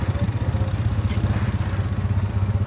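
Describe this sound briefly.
Side-by-side UTV engine running at a steady low speed, heard from the driver's seat while crawling over a rutted dirt trail. A few short knocks and rattles come from the vehicle over the bumps.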